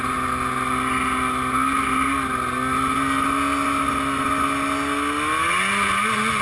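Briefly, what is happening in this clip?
2007 Arctic Cat Firecat F6 snowmobile's 600cc two-stroke twin running at a steady throttle while ploughing through deep powder.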